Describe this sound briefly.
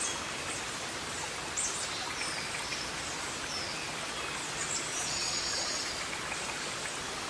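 Forest ambience.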